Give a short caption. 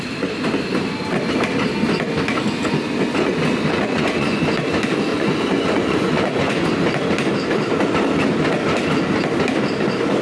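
Seibu 40000 series electric train passing, its wheels clattering rapidly over the rail joints.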